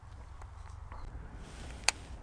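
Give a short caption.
Low steady wind rumble on an action camera's microphone, with a few light clicks and a brief rustle.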